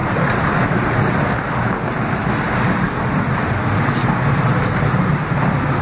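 Steady rushing outdoor background noise with a low rumble, with a few faint taps, one slightly sharper about two seconds in.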